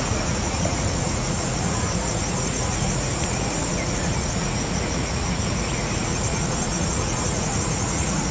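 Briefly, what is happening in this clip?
Steady, high-pitched chorus of insects chirring without a break, with a faint tick or two.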